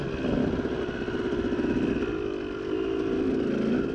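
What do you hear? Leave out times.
Dirt bike engine revving up and down over and over.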